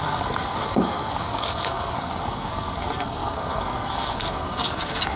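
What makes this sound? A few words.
outboard motor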